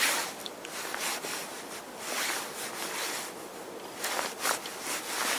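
Nylon jacket fabric rustling with arm movements: several short, sharp swishes over a steady faint outdoor hiss.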